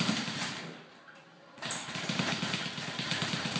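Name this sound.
speed bag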